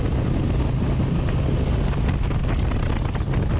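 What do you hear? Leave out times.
Motorcycle riding at a steady speed: a steady low engine note under loud wind rushing on the microphone.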